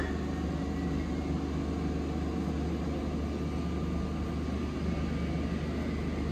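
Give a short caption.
Workshop power tool at work.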